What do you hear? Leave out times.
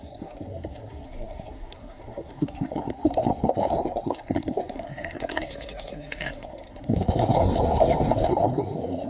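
Scuba diver breathing through a regulator underwater: a hissing inhale.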